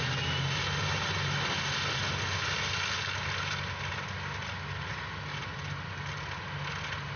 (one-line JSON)
{"title": "Rue Keyenbempt, Uccle, Belgique - deforestation during quarantine", "date": "2020-03-23 08:09:00", "latitude": "50.79", "longitude": "4.32", "altitude": "30", "timezone": "Europe/Brussels"}